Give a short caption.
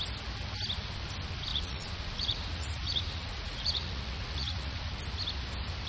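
Outdoor ambience: a steady low rumble.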